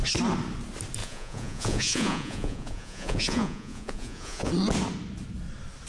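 Strikes landing on Muay Thai pads: about five sharp slaps, roughly one every second and a half, each with the fighter's sharp breath out.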